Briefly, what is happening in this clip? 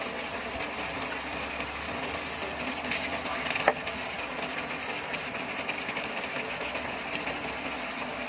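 Tomato-sauce stew of pork, potatoes and carrots simmering in a wok, a steady bubbling hiss at a lowered flame.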